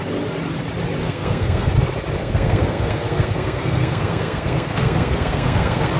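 An engine running steadily under heavy wind rumble on the microphone, which grows louder about one and a half seconds in.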